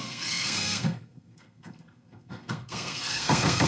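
Cordless drill driving in the screws that hold a device to its electrical box, in two short runs: one in the first second, a louder one from about three seconds in.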